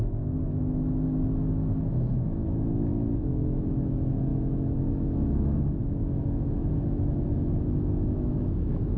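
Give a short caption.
Audi RS3's turbocharged 2.5-litre five-cylinder engine pulling hard on a race track. It climbs through the revs and drops back at gear changes several times, over steady tyre and road rumble.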